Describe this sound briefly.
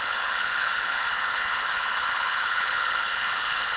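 Car engine running low on oil.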